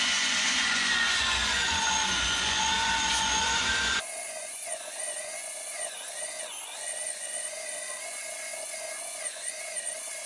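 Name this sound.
meat grinder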